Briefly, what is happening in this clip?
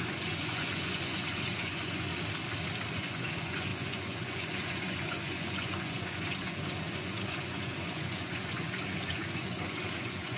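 Whole tilapia deep-frying in hot oil in a wok: a steady sizzle with fine crackling, as the thick fish cooks until its skin turns golden.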